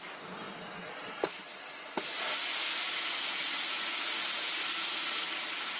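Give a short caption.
Truck-mounted steam-cleaning carpet wand working: a loud, steady hiss of spray and vacuum suction as the wand head is drawn across the carpet.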